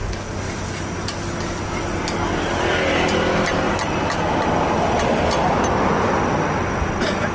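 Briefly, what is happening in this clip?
Thai banana roti frying in oil on a street vendor's flat griddle.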